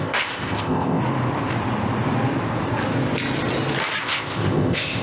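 Broken window glass being knocked out of its frame: a few sharp cracks and clinks of glass, a second or so apart in the second half, over a steady low hum.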